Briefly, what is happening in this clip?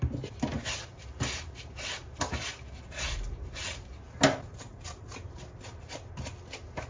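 Vegetable peeler scraping the skin off sweet potatoes in short, irregular strokes, with a few sharper knocks as the peeler and peelings hit the stainless steel sink.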